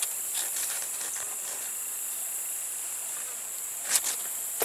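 Steady high-pitched chorus of insects in summer woodland, with two brief sharp clicks near the end.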